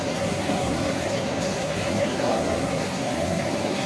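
A steady mechanical hum holding a few fixed tones, like a motor or engine running at a distance.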